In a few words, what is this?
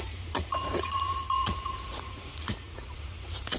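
knocking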